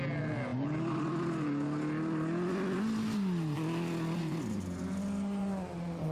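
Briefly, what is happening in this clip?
Several bilcross race cars on track, their engines revving up and falling back again and again through the corners and gear changes.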